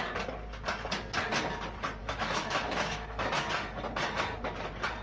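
Komatsu PC45 mini excavator running, with a dense run of irregular metallic clattering and scraping from the machine as it works its mud-laden bucket. The clatter starts a moment in and stops just before the end, over the engine's steady low running.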